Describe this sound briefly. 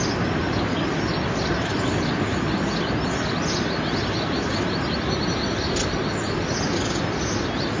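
Steady outdoor background noise with birds chirping over it again and again in quick, high trills.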